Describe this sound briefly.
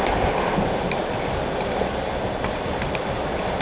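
Irregular sharp clicks and clacks of a nunchaku being swung and caught, its sticks and chain knocking.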